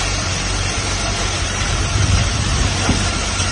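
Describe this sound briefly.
Concrete pump truck's engine running steadily under load while wet concrete is pumped through the hose and discharged onto the slab, a constant hum with a hissing, gushing wash.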